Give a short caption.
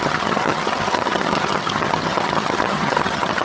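Steady rain falling on the surface of a fishing pond, an even hiss dotted with many separate close drop ticks.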